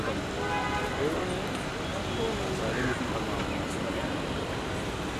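Indistinct voices of people talking over a steady background noise, with a brief tone about half a second in.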